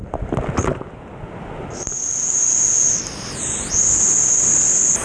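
Whitewater rapids rushing and splashing around a kayak, close to a boat-mounted camera. In the first second there is a run of splashes, and the sound is dulled while water washes over the camera. From about two seconds in, a steady high hiss of rushing water takes over.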